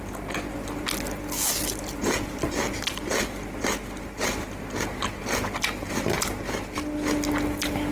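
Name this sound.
papad crunching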